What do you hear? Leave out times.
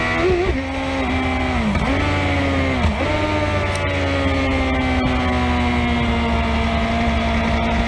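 Motorcycle engine running hard at high revs, heard from right beside its exhaust silencer, over steady wind rumble. The pitch sags slowly, climbs.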